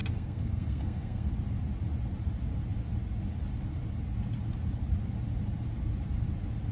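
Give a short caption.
Cabin noise inside a Boeing 777-300ER on the ground: a steady low rumble from its GE90 engines running at low power, holding even without building up for takeoff.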